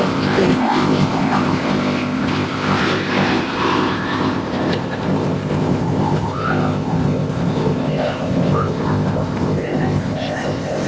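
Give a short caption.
A small amusement-park train running past with a steady low engine hum, amid a crowd's voices.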